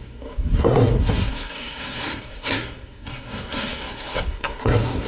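Shoes and bagged items being pulled out of a shoe cabinet by hand: scattered rubbing and scraping with a few light knocks.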